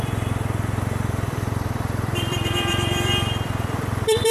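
Can-Am Ryker 900's three-cylinder engine running steadily at low revs in traffic. A horn sounds for about a second halfway through, then gives three short toots near the end.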